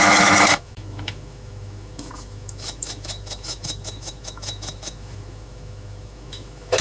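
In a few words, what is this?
lathe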